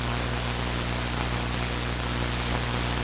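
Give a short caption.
Steady electrical mains hum and hiss that does not change throughout, the noise of a faulty audio recording.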